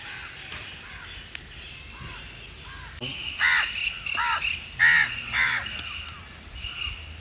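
Crows cawing: a few faint caws early on, then a run of about half a dozen louder caws in the middle.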